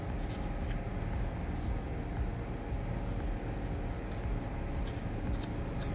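Steady low background hum, with faint soft rustles and light clicks as material is added into a container sitting on a lab balance.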